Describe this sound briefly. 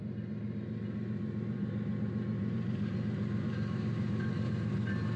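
Several BNSF diesel-electric locomotives pulling a freight train past at close range: the low, steady engine hum grows louder as the locomotives approach, peaks as they go by, and eases slightly as the rail cars roll past.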